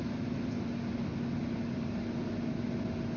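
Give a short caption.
Scania K230UB single-deck bus's 9-litre five-cylinder diesel engine running steadily, heard from inside the passenger cabin as a constant low drone with a steady hum.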